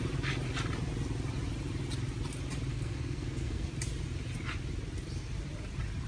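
A steady low engine rumble, with a few faint clicks over it.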